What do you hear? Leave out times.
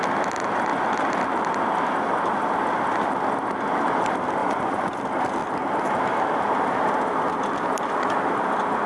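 Steady road and wind noise of a car driving at highway speed, heard from inside the car, with a few faint clicks.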